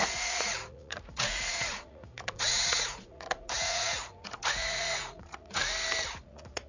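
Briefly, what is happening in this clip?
Cordless electric screwdriver backing out the small screws of a laptop's bottom cover.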